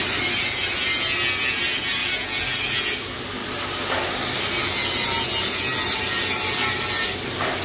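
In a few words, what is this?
angle grinder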